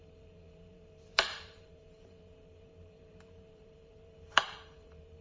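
Kitchen knife cutting through a softened boiled avocado pit and knocking on a wooden cutting board: two sharp knocks about three seconds apart, with a faint tick between them.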